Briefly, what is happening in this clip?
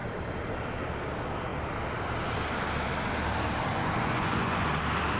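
A steady low rumble.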